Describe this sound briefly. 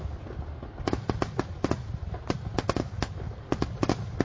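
Starmine fireworks barrage going off.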